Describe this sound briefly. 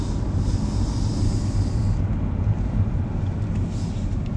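Steady road and engine noise heard inside a moving car.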